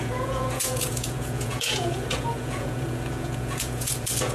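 Crisp palm-jaggery-coated popped lotus seeds (makhana) cracking as a serrated knife cuts through them: a sharp crunch about a second in and another near two seconds, then a quick run of smaller crunches near the end. The clean crack shows the coated seeds have cooled to full crispness.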